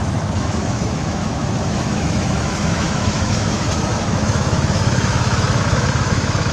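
Steady low rumble of wind buffeting the microphone, swelling slightly about four seconds in.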